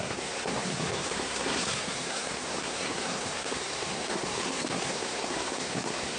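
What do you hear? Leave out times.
Steady rain falling, with single drops now and then standing out.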